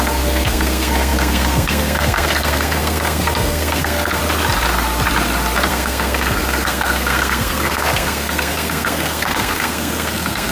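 Light rain, with raindrops tapping irregularly on a window pane in scattered soft clicks over a low steady hum.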